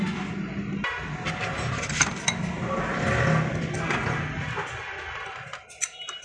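Light metallic clicks and taps as a removed throttle body is handled on a workbench. Behind them runs a steady vehicle engine hum that fades out about five seconds in.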